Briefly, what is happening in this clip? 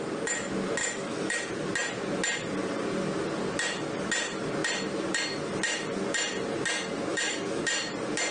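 Hand hammer striking a red-hot farrier's rasp on an anvil to forge a blade, each blow a sharp metallic clang with a short ring.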